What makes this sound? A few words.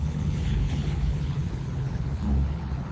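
vehicle engine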